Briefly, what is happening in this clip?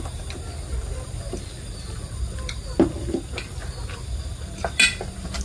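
Small taps and clinks of eating from ceramic plates at a table.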